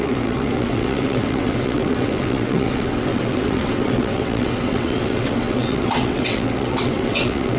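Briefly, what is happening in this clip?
Steady mechanical hum with a thin high tone above it, and scattered short crunches and clicks as a white-tailed deer chews carrots taken from the hand.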